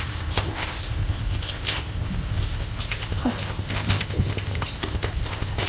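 Clear plastic blister packaging of a carded action figure crinkling and clicking irregularly as it is handled close to the microphone, over a steady low hum.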